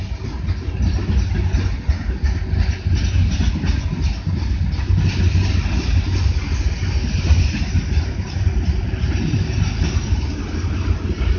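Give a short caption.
Loaded coal hopper cars of a long freight train rolling past close by.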